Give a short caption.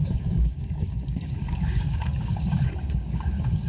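Underwater cutting torch burning through steel, heard through the water.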